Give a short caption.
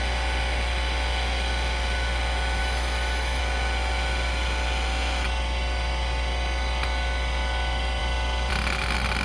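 Seagate ST3211A (relabelled Conner CFS210A) hard drive spinning with a steady whine while its head actuator seeks continuously under a seek-time benchmark, a dense mechanical chatter.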